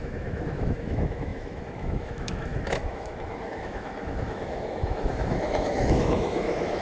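Wind rumbling on the microphone of a handlebar-mounted camera on a moving bicycle, mixed with road noise. Two sharp clicks come about two and a half seconds in, and a swell of broader noise rises and fades around five and a half to six and a half seconds in.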